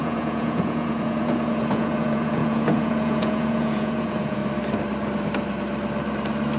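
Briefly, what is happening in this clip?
Pickup truck engine running steadily as the truck drives along a dirt road, a constant hum with a few light knocks scattered through.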